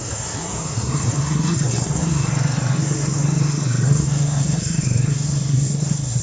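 A motor vehicle engine running steady and low nearby. It swells about a second in and drops away near the end, over a steady high-pitched buzz.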